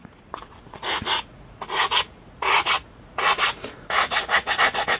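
Small metal file rasping across the edge of a sheet of Balsa Foam, a soft phenolic carving foam. It makes separate strokes about one every second at first, then quicker, shorter strokes near the end.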